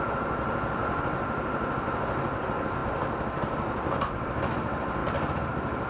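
A small single-cylinder minibike engine running steadily at idle. A few footsteps scuff on the concrete floor about three and a half seconds in.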